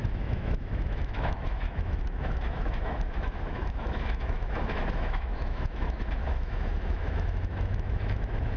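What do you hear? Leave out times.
A vehicle driving on a rough, narrow road, heard from a camera mounted outside on it: a steady low rumble of engine and tyres with wind on the microphone, and small knocks from the bumps throughout.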